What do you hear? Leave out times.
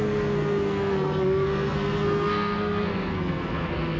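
Ski-Doo Summit XP snowmobile's two-stroke engine running under throttle, its pitch rising and falling repeatedly with the throttle.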